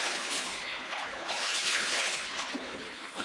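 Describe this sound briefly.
Gift wrapping paper being torn and crumpled off a box in several long rips.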